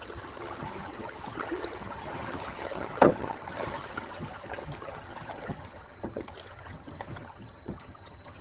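River water lapping and dabbling with small splashes, and one sharp splash-like knock about three seconds in.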